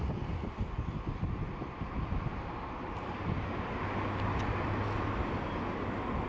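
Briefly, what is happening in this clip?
Keihan 8000-series limited express train passing through a station at speed: a loud, steady rush and rumble of wheels on rail.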